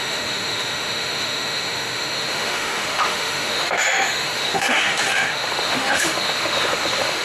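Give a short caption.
Irregular clicks, clinks and knocks of a sheet-metal control box being set onto a generator housing and its wire terminals being fitted by hand.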